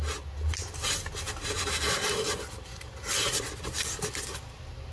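Handling noise from small cardboard firework fountains being picked up, turned over and set down: scattered rubbing, rustling and light knocks, the most prominent a rustle about three and a half seconds in.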